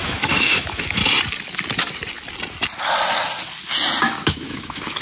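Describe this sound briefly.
Irregular clicks and short crunching scrapes of climbing gear being handled on snow, as snowshoes are swapped for crampons.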